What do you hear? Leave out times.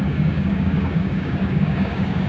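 Kobelco hydraulic excavator's diesel engine running steadily as it digs.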